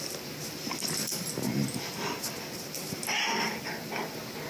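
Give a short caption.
Two dogs play-wrestling at close range, one a Doberman.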